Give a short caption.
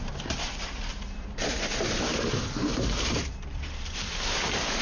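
Plastic trash bags rustling and crinkling as they are grabbed and shifted around inside a dumpster, with a few dull thumps.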